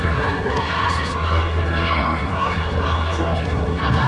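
Voices shouting and calling across an indoor soccer field during play, short rising-and-falling calls coming several times a second, over a steady low hum.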